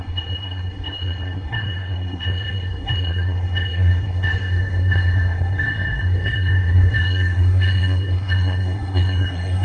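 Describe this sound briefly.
A diesel-hauled MBTA commuter train approaches and passes.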